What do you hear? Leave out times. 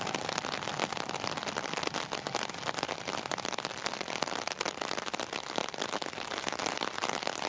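Heavy monsoon rain falling close to the microphone, a dense crackle of drops.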